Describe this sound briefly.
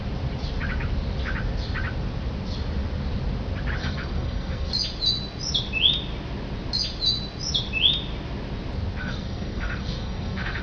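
Birds calling.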